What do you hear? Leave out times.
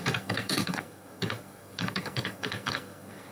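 Typing on a computer keyboard: runs of quick keystrokes.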